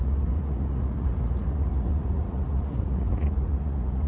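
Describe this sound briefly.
Steady road noise inside a moving vehicle's cabin: a low rumble of tyres and engine while driving.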